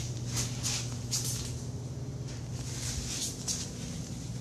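Soft, scattered scuffs and clicks of footsteps and camera handling, over a steady low hum.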